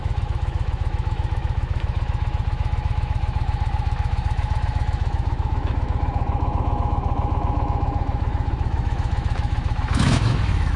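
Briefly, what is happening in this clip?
2021 Indian Challenger Dark Horse's liquid-cooled PowerPlus V-twin idling steadily.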